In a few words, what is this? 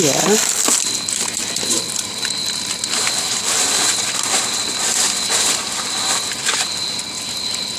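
plastic bags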